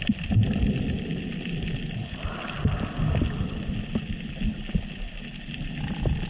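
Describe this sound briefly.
Underwater ambience during a scuba dive.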